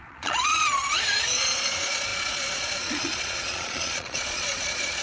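Electric drive motor and gearbox of a child's battery-powered ride-on quad starting up about half a second in with a quick swoop in pitch, then running with a steady whine as it drives along.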